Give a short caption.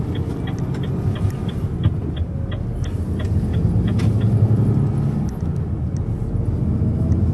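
Renault Trucks T 460's 11-litre six-cylinder diesel heard from inside the cab, running steadily as the truck pulls away and drives.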